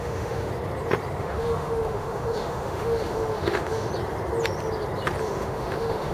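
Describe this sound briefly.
A vehicle passes on the wet, snowy road.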